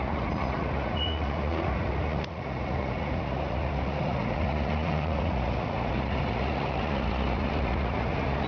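Road traffic: the steady rumble of car and truck engines, with one engine rising and then falling in pitch around the middle, and a single sharp click about two and a half seconds in.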